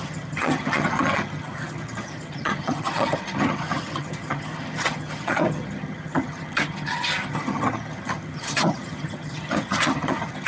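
Funnel being shaken and jiggled in the transom's fill opening to work poured transom compound down into the cavity, giving irregular knocks and clatters in short clusters.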